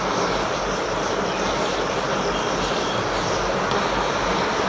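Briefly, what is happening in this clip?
Steady hiss of light rain, a drizzle.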